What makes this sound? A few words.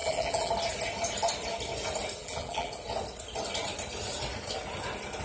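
pouring liquid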